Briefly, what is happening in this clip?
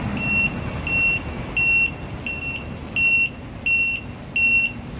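Heavy dump truck engine running.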